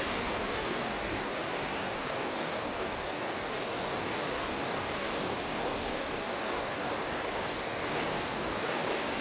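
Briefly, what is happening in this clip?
Rough storm surf breaking on a beach and around the pilings of a pier: a steady, unbroken wash of crashing waves with no separate breaks standing out.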